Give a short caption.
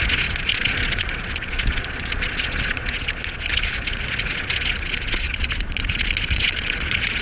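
Bicycle tyres hissing steadily over wet tarmac, with wind rumbling on the camera microphone.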